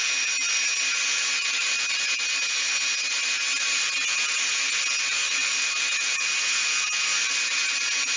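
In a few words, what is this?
power tool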